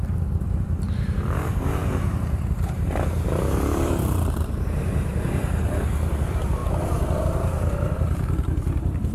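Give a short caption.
ATV engines: one runs steadily close by throughout, while other quads rev up and down as they climb a slope.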